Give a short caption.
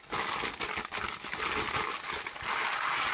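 Newspaper crumpling and rustling as a wrapped item is unwrapped by hand.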